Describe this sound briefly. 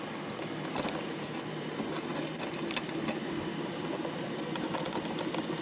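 Underwater sound inside a wire crab pot full of crabs: a steady low hum with frequent sharp clicks and taps as the crabs' shells and legs knock and scrape against the camera housing and the wire mesh.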